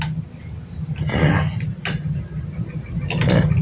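A few light clicks and rustles of a plastic XT90 connector and its wires being handled in a small bench vise, the sharpest click about two seconds in. A steady low hum and a thin high whine run underneath.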